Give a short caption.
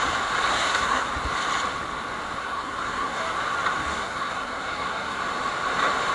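Whitewater rapids rushing around an inflatable raft: a steady, even wash of moving water.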